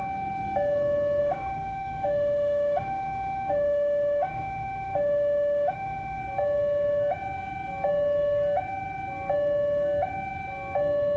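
Railway level-crossing alarm sounding a two-tone signal, a lower and a higher tone alternating, each held for under a second, warning that a train is approaching. Steady street rumble underneath.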